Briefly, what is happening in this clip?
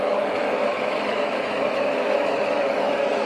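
Electric toothbrush running with a steady buzz while brushing teeth, the brush head in the mouth.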